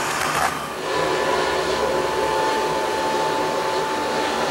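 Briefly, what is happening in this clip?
Heavy lorries running on the road, a steady engine rumble with a steady high whine throughout the latter part.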